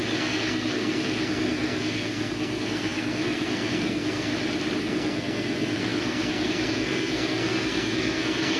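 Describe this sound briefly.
Motorboat engine running steadily, a low even drone that does not change.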